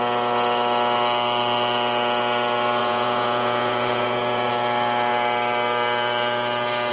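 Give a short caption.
Shop Fox shaper running steadily while a full-round wooden casing is milled on it, giving a constant, unchanging hum made of many evenly spaced tones.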